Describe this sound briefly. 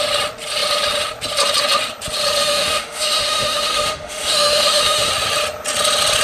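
Turning tool cutting into a wood blank spinning on an electric lathe.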